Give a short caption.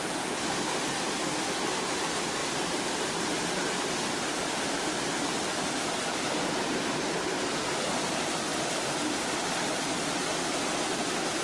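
Steady rush of water from a rocky mountain stream, an even unbroken noise with no rises or breaks.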